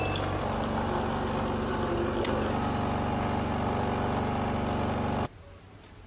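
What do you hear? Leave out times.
A few light clicks as a glass cup is set on the drip tray of a Nescafé Dolce Gusto capsule coffee machine.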